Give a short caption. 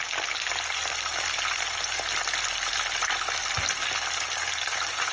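Whole fish pan-frying in hot oil in a nonstick pan.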